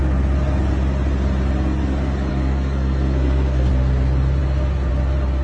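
Bulldozer's diesel engine running steadily with a deep hum, working at constant revs.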